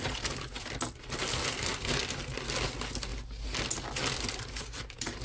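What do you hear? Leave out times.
Clear plastic zip bag crinkling as a hand rummages through a tangle of costume earrings, with small clicks of metal and bead pieces knocking together.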